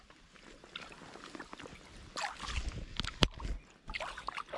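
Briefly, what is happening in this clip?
Creek water splashing and sloshing as a rubber landing net is dipped and a brown trout is released.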